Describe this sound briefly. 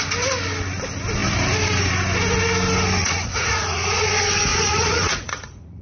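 Racing quadcopter's brushless motors running DAL 5040 props at high throttle while the drone sits pressed against a metal pole, a wavering whir with a hiss and sharp ticks of the prop blades striking the pole.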